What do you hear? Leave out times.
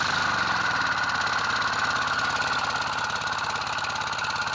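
A 5 hp Briggs & Stratton single-cylinder engine, converted to a recompression engine running on compressed air, running steadily with fast exhaust puffs and a loud hiss. Its speed rises and falls slightly.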